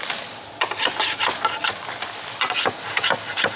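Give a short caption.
A hand tool chopping.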